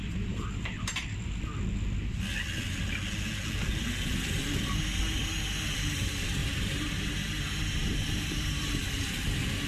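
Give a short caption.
Lobster boat's engine running steadily, its pitch wavering slightly, under a steady hiss.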